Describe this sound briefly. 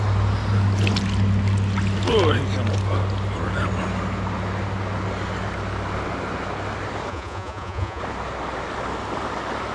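Stream water running, a steady rush.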